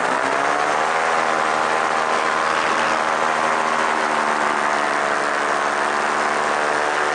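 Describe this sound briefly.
Paramotor engine and propeller running steadily.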